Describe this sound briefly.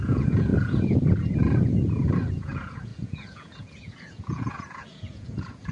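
A large flock of birds calling in flight: many short, overlapping calls repeating throughout.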